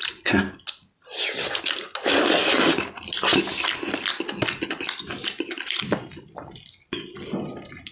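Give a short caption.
A knife cutting and gloved hands tearing apart a cooked lamb neck on a wooden board. Wet squelching and tearing of meat, with many sharp clicks coming in clusters.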